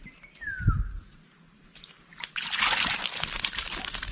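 Water pouring and splashing off a foldable mesh fish-and-shrimp trap as it is lifted out of a stream, starting about halfway through. Before that, a single low thump about a second in.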